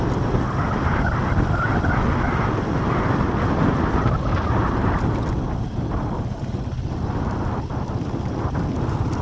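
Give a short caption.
Small motorcycle engine running steadily while riding, with wind noise on the microphone.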